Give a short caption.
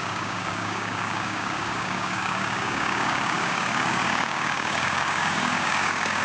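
Boeing Stearman biplane's radial engine running at full power on the takeoff run and climb.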